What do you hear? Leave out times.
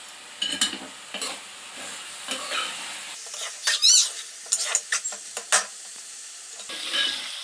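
Steel spatula stirring and scraping mushroom curry in an aluminium pot, with irregular clinks and scrapes of metal on metal over a steady sizzle of frying.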